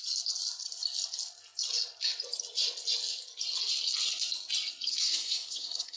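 Pearl millet (bajra) roti dough frying in hot ghee on a tawa, a faint steady sizzle of crackles and small spatters, while a wet hand presses the dough flat.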